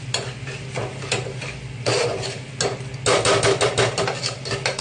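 Metal spoon stirring and scraping masala in an aluminium pressure cooker, with a quick run of sharp clinks against the pot about three seconds in. A low steady hum sits beneath.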